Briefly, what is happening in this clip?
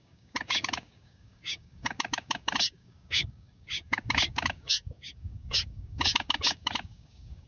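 A bird-trapping lure recording of mixed moorhen (mandar) and snipe (berkik) calls: quick clusters of short, sharp calls repeated over and over with brief pauses between them.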